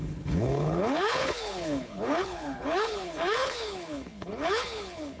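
Yamaha R6 sportbike's inline-four engine revved hard from idle, then blipped in a quick run of about five revs, the pitch climbing and falling each time, before dropping back toward idle near the end.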